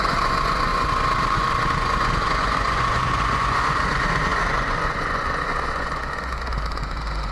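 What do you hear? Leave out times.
Paramotor engine running steadily in flight, with wind on the microphone.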